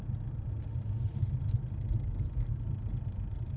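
Low, steady rumble inside a car cabin while cruising at about 25 to 30 miles an hour: a driveline noise that seems to come from below the glove box console, over the road noise.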